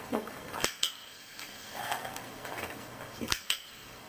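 A dog-training clicker clicking twice, about a second in and again near the end, each sharp click followed at once by a softer second one; the click marks a correct behaviour. Faint small shuffling sounds between the clicks.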